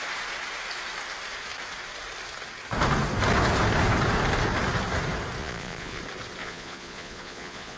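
A large choir imitating a rainstorm with body percussion: a steady patter like rain, then a sudden loud rumble like thunder about two and a half seconds in, which slowly dies back down to the patter.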